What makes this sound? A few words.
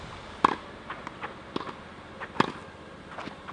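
tennis ball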